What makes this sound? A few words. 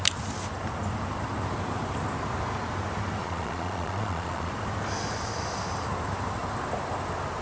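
revolver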